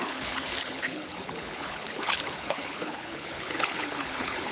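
Gentle water lapping at a beach shore, with a few light splashes.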